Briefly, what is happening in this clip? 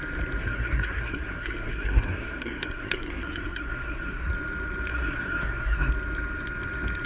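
Muffled underwater sound through a camera housing: a low rumble with irregular dull thumps and faint clicks, under a steady high whine.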